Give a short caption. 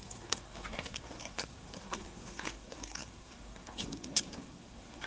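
Close-up chewing and crunching of food, with many small, sharp, wet mouth clicks. The food is raw salad vegetables, including red onion.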